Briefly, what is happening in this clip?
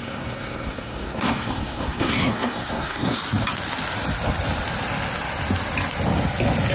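Diced red peppers sizzling in a divided frying pan, stirred with a metal fork that knocks against the pan now and then in sharp clicks.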